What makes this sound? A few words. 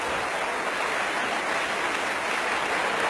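applause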